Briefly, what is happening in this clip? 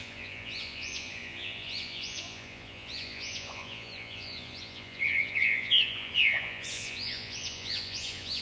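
Birdsong: dense, high chirps and trills from several birds.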